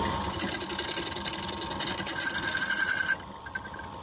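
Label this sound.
wood lathe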